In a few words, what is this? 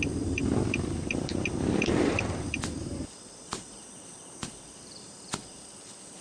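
motorcycle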